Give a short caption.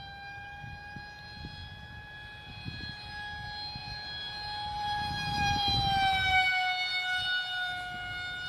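Electric ducted fan of a Kyosho Tornado EDF model jet whining steadily in flight.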